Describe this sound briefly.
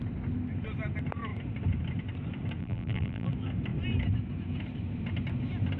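Cabin noise inside a moving passenger van: steady engine and road rumble, with people talking faintly in the background.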